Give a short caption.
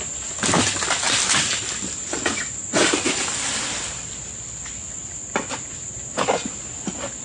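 Egrek pole sickle working at oil palm frond bases during pruning.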